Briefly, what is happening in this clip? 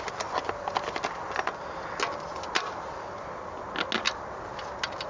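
Irregular plastic clicks and knocks from handling the WEN generator's air filter cover and its clips.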